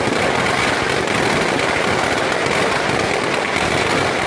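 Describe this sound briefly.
Firecrackers packed inside a burning Ravana effigy going off in a dense, continuous crackle.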